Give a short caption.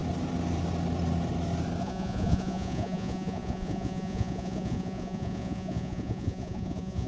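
Kubota crawler combine harvester running while cutting rice: a steady engine drone with a low, pulsing hum, growing gradually fainter as the machine moves away.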